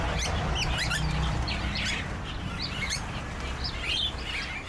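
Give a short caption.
Many small caged songbirds chirping and twittering together in a dense run of short, high calls.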